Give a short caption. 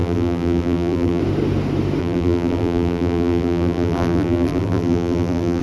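A steady low machine hum with a low droning whir, unchanging throughout.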